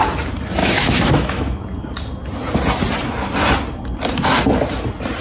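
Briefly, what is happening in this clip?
Cardboard sneaker box being handled and its parts shifted: scattered rubbing and scraping of cardboard with a few light knocks.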